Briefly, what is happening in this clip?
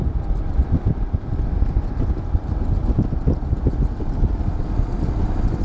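Motorcycle on the move, its engine, road noise and wind running steadily throughout.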